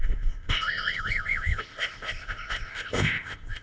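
Passengers on a speedboat shrieking and whooping: a long wavering high cry about a second in, then shorter cries and a louder burst near the end, over a steady low rumble of wind and boat.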